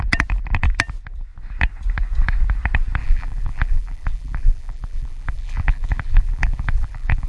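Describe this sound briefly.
Harness-mounted GoPro jostled on a running dog's back.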